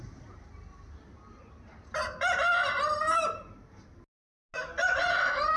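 A desi rooster crowing twice, each crow about a second and a half long and falling in pitch at its end.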